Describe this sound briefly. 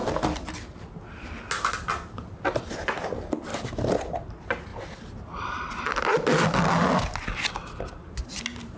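Plastic takeout packaging being opened: cling film crinkling and tearing as it is peeled off, with clicks and knocks of plastic containers being handled.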